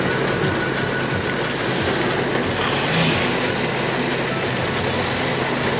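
Heavy rain falling steadily on a car's roof and windscreen, heard from inside the cabin, over a steady low hum from the car.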